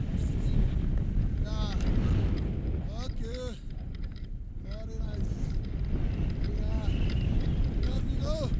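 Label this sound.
wind noise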